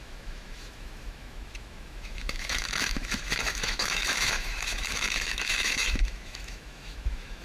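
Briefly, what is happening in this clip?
Rotted wooden roof beams and roof covering of a 2010 Coachmen RV being pulled and broken apart by hand, the wood rotted out by a leaking roof. The sound comes in several noisy bouts with a few sharp cracks between.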